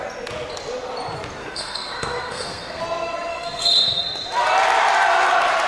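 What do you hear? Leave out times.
Basketball bouncing on a hardwood gym floor amid calling voices from players and spectators, echoing in a large gymnasium.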